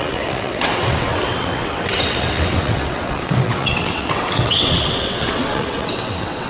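Badminton doubles rally: a string of sharp racket strikes on the shuttlecock, with short high squeaks of court shoes on the wooden floor.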